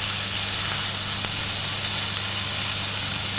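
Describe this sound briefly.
Mutton steak slices sizzling in foaming melted butter in a frying pan.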